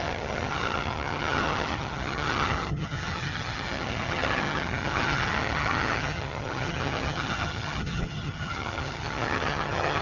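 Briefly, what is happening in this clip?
Freight train of tank wagons and covered wagons running through a station at speed.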